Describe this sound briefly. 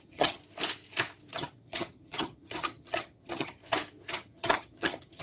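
Whole raw capelin being tossed in a plastic bowl by hand to coat them in salt, pepper and lemon juice.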